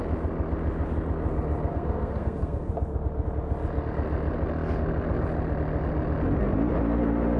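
Arctic Cat Blast LT snowmobile engine running slowly with a pulsing beat, then speeding up with a rising pitch about six and a half seconds in as the sled pulls away.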